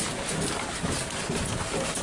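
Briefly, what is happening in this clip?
Hurried footsteps on hard floors, a run of irregular thumps and knocks, mixed with the rustle of clothing and a handheld camera jostling against the body.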